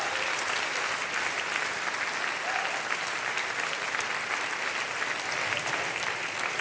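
Large audience applauding steadily: dense, even clapping from a packed hall.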